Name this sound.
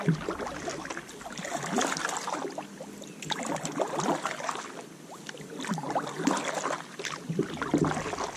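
kayak paddle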